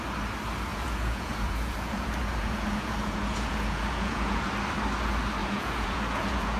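A steady engine hum holding one pitch, over an even rumble and hiss of wind on the microphone.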